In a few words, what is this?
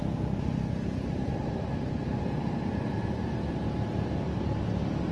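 vehicle engine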